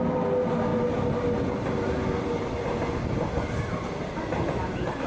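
A non-stop passenger through-train runs past at speed, its steel wheels rumbling on the rails. A steady tone sags slightly in pitch over the first few seconds.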